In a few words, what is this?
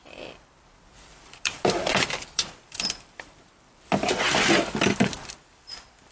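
potting soil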